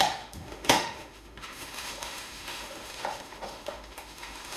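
Hard 25 mm coconut charcoal cubes clinking as they are set into a stainless-steel hookah heat management device (kaloud): two sharp clinks in the first second, then a few lighter knocks.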